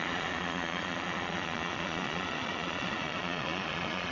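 Small handheld blowtorch flame burning steadily with an even hiss, heating old window tint on the glass.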